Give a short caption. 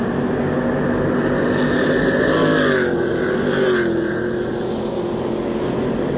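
NASCAR stock cars' V8 engines at racing speed, car after car passing close by, each with a quick drop in pitch as it goes past, over the steady sound of the rest of the field circling the track.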